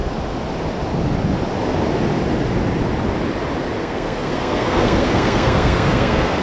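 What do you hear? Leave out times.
Ocean surf washing and foaming through the shallows, a steady rushing noise with wind buffeting the microphone.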